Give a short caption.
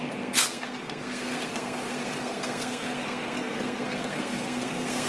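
Fire trucks' engines running steadily at the fire scene, a constant low hum under a wash of noise.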